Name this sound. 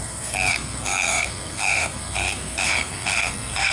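electric nail file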